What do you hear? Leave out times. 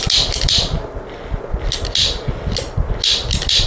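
Irregular clusters of sharp little clicks and clacks of small hard objects being handled, over a low rumble of wind on the microphone.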